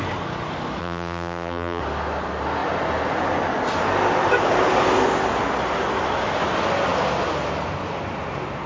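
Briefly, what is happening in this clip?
Small motorcycle engine running while riding through busy city traffic.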